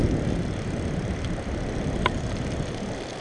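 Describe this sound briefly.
Wind rushing over an action camera's microphone and tyre noise from a bicycle being ridden.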